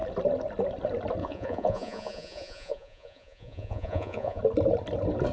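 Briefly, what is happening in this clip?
Recorded underwater.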